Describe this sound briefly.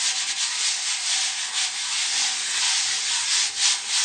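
A hand rubbing flour across a thin sheet of rolled homemade noodle dough on a wooden board: a steady dry brushing sound made of quick repeated strokes.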